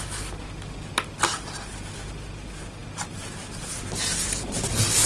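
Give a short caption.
Sheets of cardstock being handled by hand.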